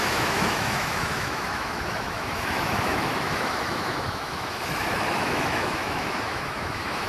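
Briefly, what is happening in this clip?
Small sea waves breaking and washing up a sandy beach.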